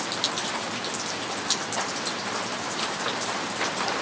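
Steady rain falling, with many separate drops tapping sharply against a constant hiss.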